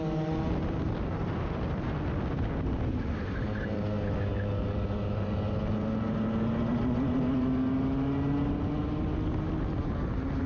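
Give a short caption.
Two-stroke racing kart engine heard on board at race pace. Its pitch climbs as the kart accelerates and drops back as it slows for corners, several times over.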